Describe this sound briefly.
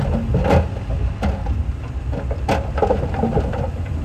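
Diesel engine of heavy earthmoving machinery running steadily.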